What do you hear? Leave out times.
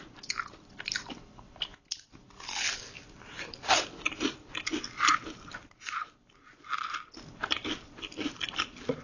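Close-miked biting and chewing of crispy fried food: irregular crunching and crackling mouth sounds.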